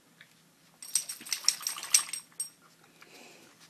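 Metal dog collar tags jingling in a quick, clinking burst as a dog moves about, starting about a second in and lasting under two seconds.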